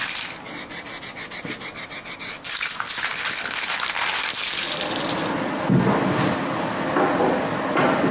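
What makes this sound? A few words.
band saw cover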